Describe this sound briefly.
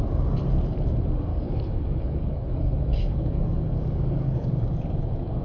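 Electric drivetrain of a 1/10-scale Axial SCX10 II rock crawler, a brushed 540-size 27-turn motor through its gears, whining as the truck crawls over dirt and gravel.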